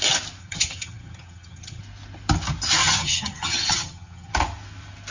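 Plastic tofu tray being opened and handled over a plastic colander: scattered clicks and rustles, with a sharp knock about two and a half seconds in and another near the end as the tofu block is set into the colander.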